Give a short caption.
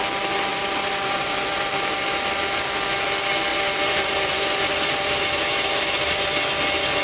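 Handheld laser welder running a continuous weld on stainless steel with a 200 Hz beam wobble.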